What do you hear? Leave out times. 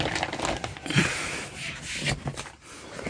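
A rag wiping and rubbing over dirty surfaces, with irregular scratchy rustles and a few light knocks from handling.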